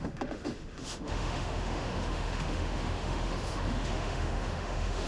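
Wind blowing across the microphone over water moving against the side of a drifting boat, a steady rushing noise that jumps louder and heavier about a second in.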